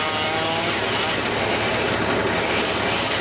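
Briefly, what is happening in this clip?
An engine running steadily.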